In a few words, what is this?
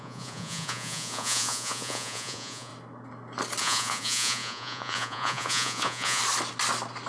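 paper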